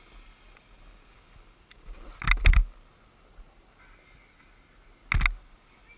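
Snowboard sliding over groomed corduroy snow: a low steady rush with two loud, short scrapes, about two and a half seconds in and again past five seconds.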